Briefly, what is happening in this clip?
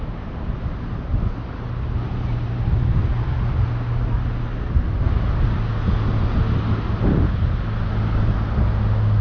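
Wind rumbling on the microphone.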